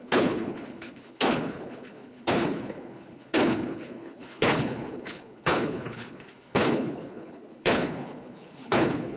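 A door being battered, heavy blows landing evenly about once a second, nine in all, each with a short ringing decay.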